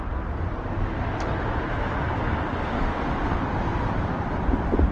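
Road traffic: a steady hiss of tyres and engines from cars on the street, swelling a little in the middle as a vehicle goes by.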